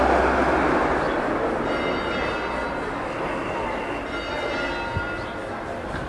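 Bells ringing, several pitches sounding together, starting about one and a half seconds in and coming in again near the end, over a steady background hiss.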